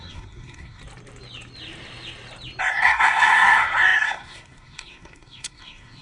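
A rooster crowing once, loud, for about a second and a half starting about two and a half seconds in, over a background of repeated short high peeps.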